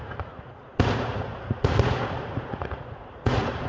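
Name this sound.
fireworks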